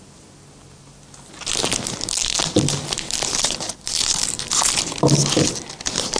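A Magic: The Gathering Lord of the Rings collector booster pack being torn open by hand, its foil wrapper ripping and crinkling irregularly, starting about one and a half seconds in.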